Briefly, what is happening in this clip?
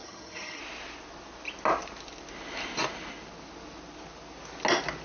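Kitchen knife cutting a ball of mozzarella on a wooden cutting board.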